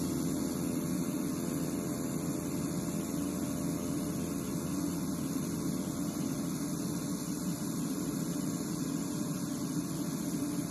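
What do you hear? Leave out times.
Medical aircraft's engines running steadily on the ground ahead of takeoff: a constant engine hum with several steady tones and no change in pitch.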